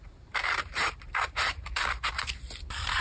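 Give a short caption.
Scissors cutting through sheets of paper stickers: runs of quick, crisp snips with short pauses between.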